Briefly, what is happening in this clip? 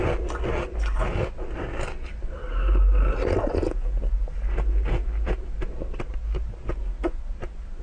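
Close-up crunching of a block of frozen milk ice being bitten and chewed.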